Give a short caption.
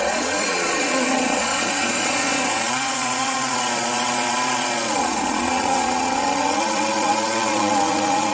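Two-stroke chainsaw running at high revs, starting suddenly. Its pitch drops and recovers several times, as the engine is loaded down in a cut through wood.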